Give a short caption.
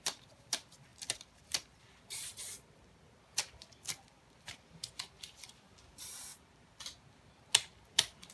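Spray paint cans hissing in many short bursts, mixed with sharp clicks and paper rustling and tearing.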